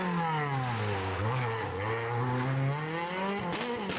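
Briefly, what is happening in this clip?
Rally car engine coming through a tight corner.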